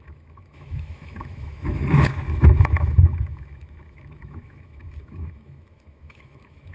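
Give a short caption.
Water washing and splashing against a sit-on-top sea kayak's bow as it rides through breaking surf, with a low rush of water throughout.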